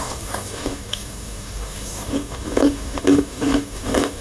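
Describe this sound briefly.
Close-miked chewing and crunching of pieces of baked clay.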